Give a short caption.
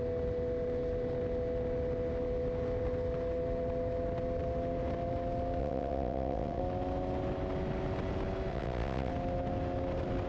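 2018 BMW S1000R inline-four with a full Akrapovic exhaust running at steady highway cruising speed, over constant wind and road noise.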